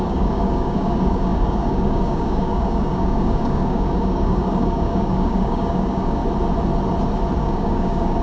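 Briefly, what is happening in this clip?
Steady engine and road noise inside a car's cabin as it drives slowly, a constant drone with a few faint held tones.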